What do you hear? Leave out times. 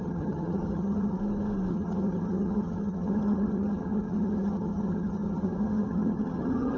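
Engine of a winged Restrictor-class dirt-track sprint car, heard from the cockpit, running hard over constant loud road noise.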